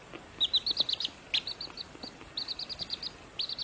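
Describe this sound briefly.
A young chick peeping.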